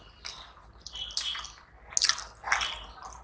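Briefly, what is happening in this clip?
Two people eating rice and curry with their hands: wet chewing and lip-smacking, with irregular clicks and squelches.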